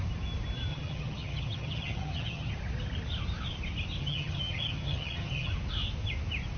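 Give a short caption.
Several birds singing, with quick high chirps and trills.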